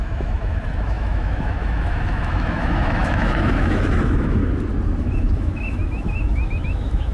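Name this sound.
road traffic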